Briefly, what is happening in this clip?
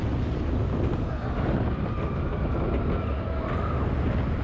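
Wind rushing over a camera microphone riding a Rocky Mountain Construction hybrid roller coaster train, with the train rumbling along its track as it drops and inverts.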